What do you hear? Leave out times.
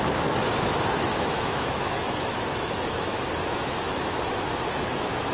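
River rapids: white water rushing, loud and steady.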